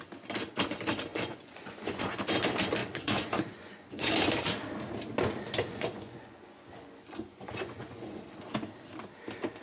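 Wire dishwasher rack rattling and clicking as its wheels are lined up and fitted onto the tub's rails, with a burst of louder clatter about four seconds in.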